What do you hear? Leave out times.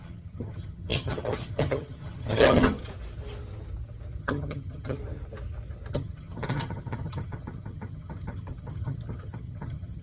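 Floor jack being lowered under a car's front subframe: scattered faint clicks and creaks over a steady low hum.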